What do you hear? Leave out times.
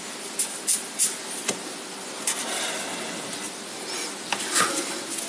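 Black marker drawing on paper.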